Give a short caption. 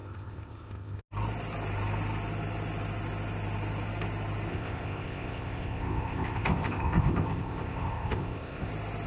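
Diesel engine of a JCB 3DX backhoe loader running steadily nearby.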